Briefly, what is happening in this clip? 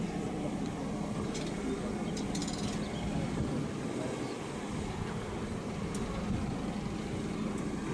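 Steady low hum of a running engine, with a few faint clicks over it.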